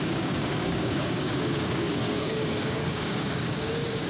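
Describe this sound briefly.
Multi-engine unlimited-class pulling tractor running loud at high revs as it sets off on a pull.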